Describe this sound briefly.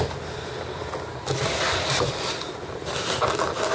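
Handling noise from a clear plastic deli cup being lifted and set down into a styrofoam-lined shipping box: scattered clicks, crinkling and scraping of plastic against foam.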